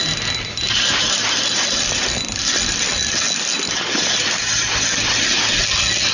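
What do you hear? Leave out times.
Spinning reel cranked steadily to retrieve line.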